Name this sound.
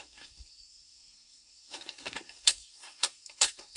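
bamboo poles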